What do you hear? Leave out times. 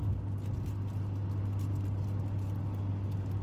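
Car driving at highway speed, heard from inside the cabin: a steady low drone of engine and road noise.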